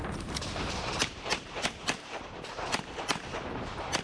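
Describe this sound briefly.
Pistol fired rapidly in practical shooting: dozens of sharp shots in quick pairs and strings, with short breaks between the strings.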